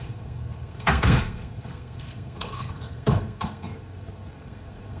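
Kitchen clatter: a few sharp knocks and clinks, the loudest about one and a half seconds in, then a quick run of lighter clinks as a pot on the gas stove is handled.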